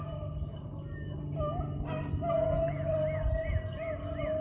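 A pack of rabbit-hunting beagles baying steadily on a rabbit's trail, overlapping drawn-out cries that waver in pitch. Four short high notes come over it about three seconds in.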